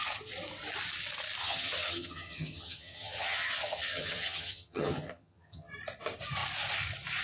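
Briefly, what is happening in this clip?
Hands squeezing and crumbling wet red dirt in a basin of water: sloshing, squelching and gritty crumbling in irregular handfuls.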